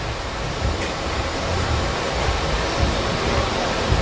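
Steady low hiss and rumble of a quiet tournament hall while three-cushion billiard balls roll after a shot, with one faint click about a second in.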